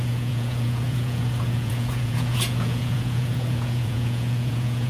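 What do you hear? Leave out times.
A steady low machine hum runs throughout. Over it, a knife gives scattered light clicks and taps on a plastic cutting board while fish fillets are skinned and trimmed.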